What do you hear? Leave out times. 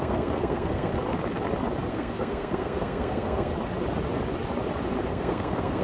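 Sea Ray 21 motorboat underway: the steady drone of its engine mixed with the rush of wind and water past the boat.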